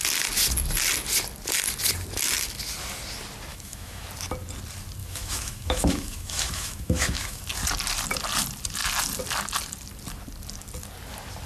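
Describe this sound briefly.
Close-miked kitchen handling sounds with no speech. Crisp crunching and rustling of grated raw potato comes first. Later there are knocks of eggs cracked against a glass bowl.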